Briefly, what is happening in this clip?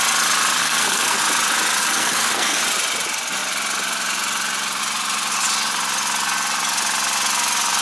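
Iseki five-row riding rice transplanter's engine running steadily under load as the machine drives through the flooded paddy and plants seedlings, with mechanical clatter from the machine.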